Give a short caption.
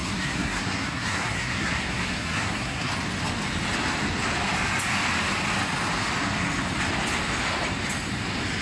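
Freight train of covered hopper wagons rolling past: a steady rumble of wheels on rails, with scattered sharp clicks from the wheels and couplings.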